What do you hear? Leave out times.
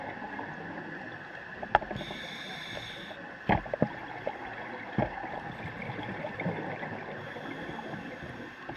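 Scuba diver breathing through a regulator underwater.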